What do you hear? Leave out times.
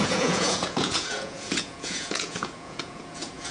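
Razor knife scoring a clear plastic face shield along a metal straight edge: several scratchy drawn strokes, with sharp clicks in between.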